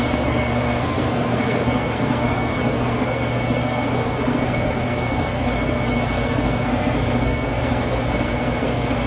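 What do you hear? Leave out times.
Electric potter's wheel running steadily, its motor giving a low hum with a thin high whine. One sharp click late on.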